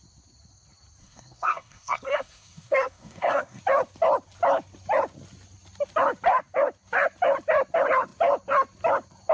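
Dogs barking on a rabbit chase, starting about one and a half seconds in and then going on steadily at about two to three barks a second. Crickets chirp steadily underneath.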